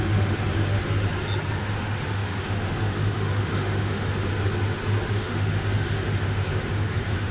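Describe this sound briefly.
A kitchen appliance running with a steady low hum over a hiss.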